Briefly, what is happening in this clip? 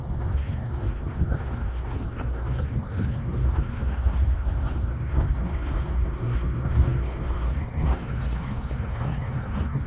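Steady high-pitched chorus of insects over a low rumble.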